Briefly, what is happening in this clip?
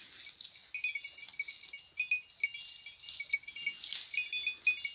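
Small metal bells on goats' collars ringing in an irregular, jingling pattern as the goats move their heads while browsing on shrubs.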